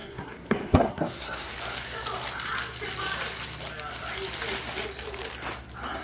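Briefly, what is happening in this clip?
A cardboard box and its packaging being opened and handled, with rustling and several sharp knocks.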